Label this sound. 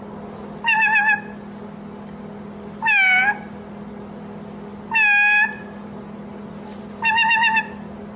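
parrot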